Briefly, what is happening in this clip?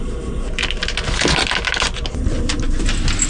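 Light clicking and tapping from a dog's food bowl being handled.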